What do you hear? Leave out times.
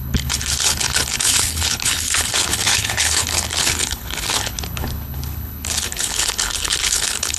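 Foil wrappers of baseball card packs crinkling and tearing open, with cards being handled and set down on stacks, in several bursts with short pauses between them.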